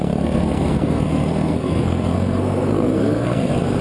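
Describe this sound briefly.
Dirt bike engine under way on rough ground, revving up in repeated rising runs that drop back at each gear change or throttle-off, with a few brief dips where the throttle is closed.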